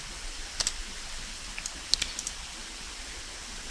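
A few sharp computer mouse clicks, one about a second in and a quick cluster a little past the middle, over a steady background hiss.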